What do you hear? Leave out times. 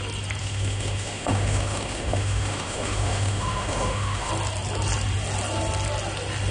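Sliced onions sizzling and crackling in hot ghee in a frying pan, frying for a tadka, with a few knocks and scrapes as a wooden spoon stirs them.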